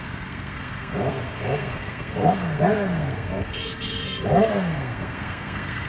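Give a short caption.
Motorcycle engines idling in slow traffic.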